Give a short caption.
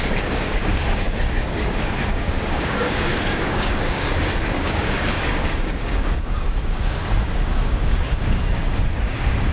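Mixed freight cars of a Canadian National train rolling past with steady wheel-on-rail noise, and strong gusting wind buffeting the microphone.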